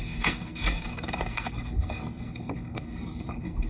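A page of a large picture book being turned by hand: a sharp paper snap about half a second in, then about a second of crackly rustling, and a few faint ticks after that.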